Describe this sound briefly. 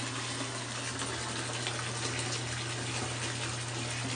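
Superior Pump 91014 1/4 HP submersible thermoplastic utility pump running in shallow bathtub water: a steady low motor hum under continuous rushing, churning water.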